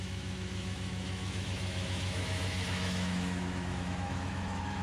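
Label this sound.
tractor mower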